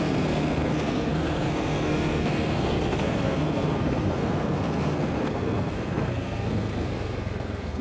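ATV engine running steadily while riding; about five and a half seconds in its note drops as it slows down.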